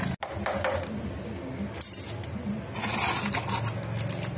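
A flat metal blade scraping dirt off the plastic lid of an old lead-acid inverter battery, heard as a few short clicks and two brief scrapes.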